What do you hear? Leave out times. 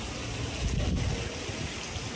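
Steady rush of running water.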